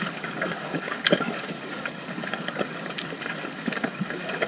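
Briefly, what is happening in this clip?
Underwater ambience at a rocky reef: a constant, irregular crackle of sharp clicks and pops.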